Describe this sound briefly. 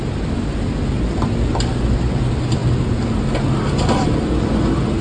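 Steady low rumble of a car's engine and road noise heard inside the cabin, with a few faint, irregular small ticks and clicks.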